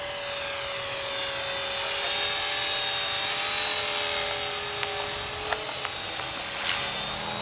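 RC model helicopter flying overhead: a steady high whine from its motor and rotor, the pitch wavering slightly as it manoeuvres. A few light clicks, the sharpest near the end.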